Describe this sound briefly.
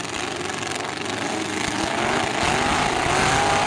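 Several full-size pickup truck engines running hard and revving up and down in a demolition derby.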